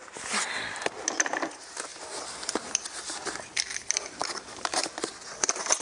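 Box cutter slicing open a package, with scattered clicks and crackling as the cardboard and plastic packaging is cut and handled.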